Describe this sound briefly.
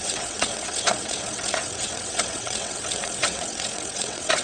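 Toy car wash playset's mechanism switched on and running.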